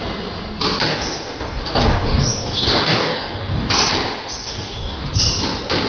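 Squash rally: sharp cracks of the ball being struck by rackets and hitting the court walls, about one every second, ringing briefly in the enclosed court.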